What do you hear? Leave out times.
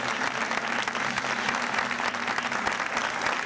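Audience applauding: a dense, steady clatter of many hands clapping that keeps up without a break.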